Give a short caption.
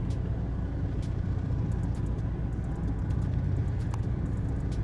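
Steady low engine rumble, with faint scattered ticks above it.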